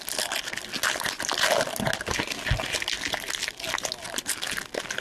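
Foil wrappers of trading-card packs crinkling and crackling in the hands as packs are torn open and the wrappers crumpled, in irregular bursts that are loudest a little over half a second in.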